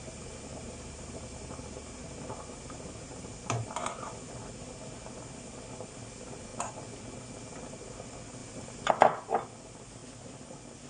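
A metal spoon clinking and knocking against a stainless steel soup pot while skimming foam off simmering lentil soup: a few separate clicks, then a louder cluster of knocks about nine seconds in.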